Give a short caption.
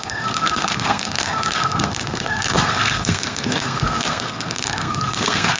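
Steady crackling and snapping throughout.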